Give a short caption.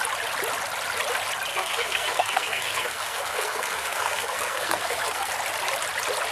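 Steady trickling of running water from a small stream.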